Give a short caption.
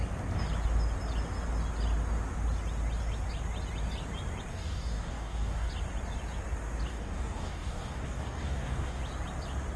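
Wind buffeting the microphone.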